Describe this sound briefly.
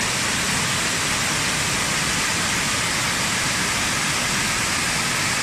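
Elephant Falls, a tiered cascade over dark rock, rushing loudly and steadily.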